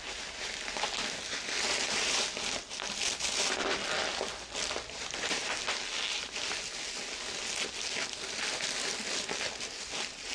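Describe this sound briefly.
Plastic bags and wrapping being handled and unwrapped, crinkling continuously with sharp crackles and a few louder snaps.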